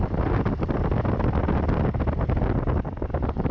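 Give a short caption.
Motorcycle ridden on a rough mountain road, heard from the rider's position: wind buffeting the microphone over the engine's low rumble, with many short knocks from the bumpy surface.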